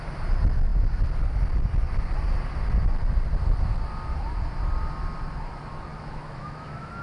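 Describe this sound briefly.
Outdoor road ambience: a heavy low rumble of passing traffic and wind that swells and fades.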